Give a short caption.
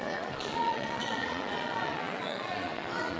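Spectators' chatter echoing around a gymnasium, with scattered short knocks of a volleyball bouncing on the hardwood court between rallies.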